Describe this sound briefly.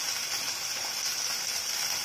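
Chopped potato, capsicum and onion sizzling in hot oil in a stainless steel kadai, with a few faint clicks.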